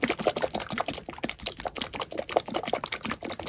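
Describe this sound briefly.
Small water-filled plastic toy toilet shaken hard by hand: a continuous fast clattering rattle of plastic, with water sloshing and the hidden figure knocking around inside.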